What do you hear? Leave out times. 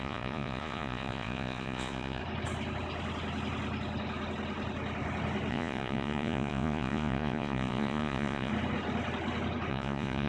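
Diesel engine of a high-reach demolition excavator running steadily under load as it works.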